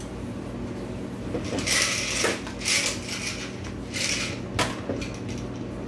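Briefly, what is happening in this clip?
Plastic plates knocking and clattering as they are lifted out of a dishwasher rack, wiped with a towel and stacked, in irregular clicks and short rustling bursts.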